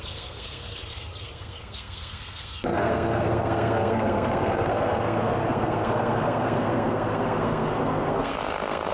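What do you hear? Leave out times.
Engines of heavy armoured military vehicles running as a convoy drives past, a steady low engine hum with road noise. The sound changes abruptly several times.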